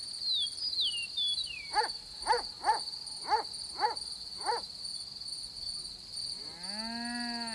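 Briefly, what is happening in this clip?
Steady high cricket-like insect trill, with scattered chirps and calls over it.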